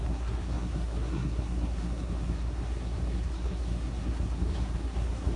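Steady low background rumble with a faint hum, even throughout and with no distinct events.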